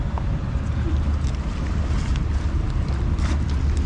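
Wind buffeting the microphone: a steady low rumble with a hiss over it. A few faint taps of slide sandals stepping on concrete.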